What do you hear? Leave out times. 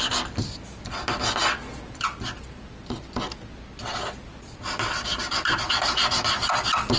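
Rasping, scraping rubbing sounds.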